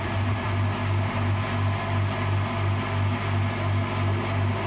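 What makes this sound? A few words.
angle grinder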